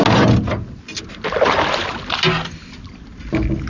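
A landing net being grabbed and handled in a boat: a few bursts of rustling and knocking with some sharp clicks, the loudest right at the start.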